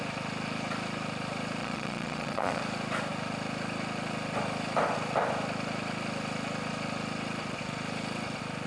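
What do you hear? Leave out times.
A steady engine drone runs throughout.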